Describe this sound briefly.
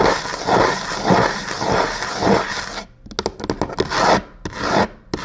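Long fingernails scratching fast on a textured box.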